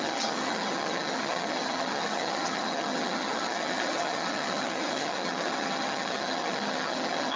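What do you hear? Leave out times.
Otis hydraulic elevator car travelling between floors.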